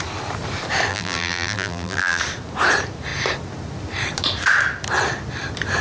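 A boy's distressed breathing: ragged gasps, sniffs and wheezy breaths, the two loudest sharp gasps about one and a half and four and a half seconds in.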